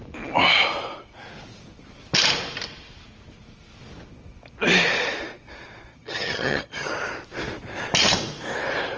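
Forceful exhales and grunts of effort from a weightlifter straining through reps: a series of hard, noisy breaths every second or two, some starting sharply.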